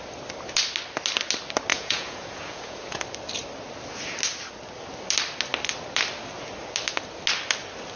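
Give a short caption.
Wood campfire crackling.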